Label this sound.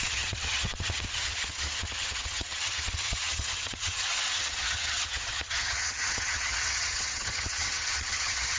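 frying steak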